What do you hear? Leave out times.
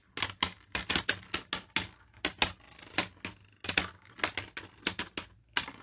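Two 3D-printed Beyblade spinning tops knocking against each other as they spin in a plastic stadium.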